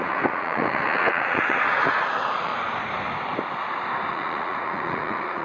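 Aircraft engine roar swelling as a plane passes, loudest about one and a half seconds in, with wind buffeting the microphone in short low thumps.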